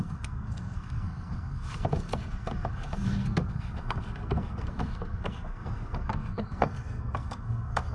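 Hand screwdriver snugging down 10-32 machine screws through a kayak motor-mount plate, giving scattered small clicks and ticks of the screws, driver and plate, over a steady low rumble.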